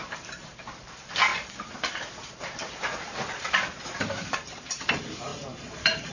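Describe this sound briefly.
Irregular knocks and clacks of split firewood sticks being handled and fed into the firebox of a wood-fired pottery kiln.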